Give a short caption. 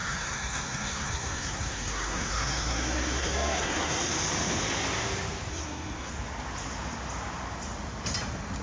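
Electric freight tram car running along the track: a steady rumble from its wheels and running gear.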